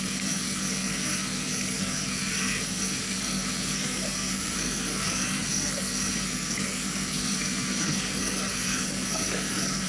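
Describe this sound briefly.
Night-time outdoor ambience: insects chirping.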